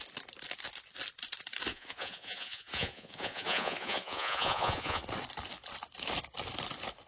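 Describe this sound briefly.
Plastic cellophane wrapper of a Panini Prizm basketball cello pack crinkling and tearing as it is pulled open by hand, with a run of sharp crackles.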